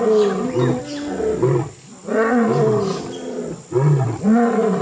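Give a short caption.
Lion roaring.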